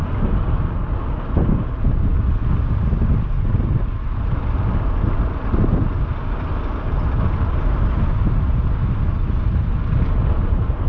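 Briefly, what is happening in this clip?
Wind buffeting the microphone of a helmet-mounted GoPro while cycling along a road, a steady low rumble that does not let up.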